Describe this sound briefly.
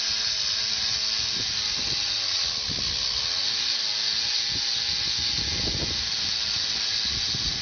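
A big two-stroke chainsaw on an Alaskan chainsaw mill ripping lengthwise through a large ash log, running loud and steady at full throttle under load, its engine pitch wavering a little as the cut goes on.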